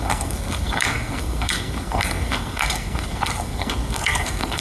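A person chewing mole-sauced tortilla chips that still have a crunch, with faint, short crunches coming about every two-thirds of a second.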